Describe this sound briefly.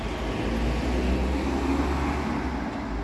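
Irisbus trolleybus driving past close by.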